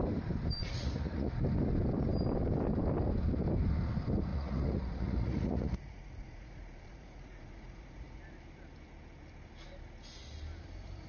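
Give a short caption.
City transit bus passing close by, loud, with gusty noise on the microphone. After a sudden drop in level there is a short, sharp hiss.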